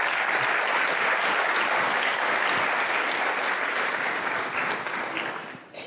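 Audience applauding, a dense steady clapping of many hands that dies away near the end.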